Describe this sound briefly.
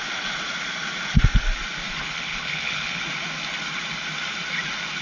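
Steady hiss of a pond's spray fountain.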